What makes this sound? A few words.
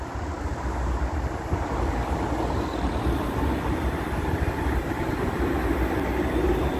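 tram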